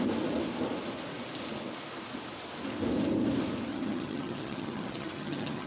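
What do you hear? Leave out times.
Heavy tropical-storm rain falling steadily.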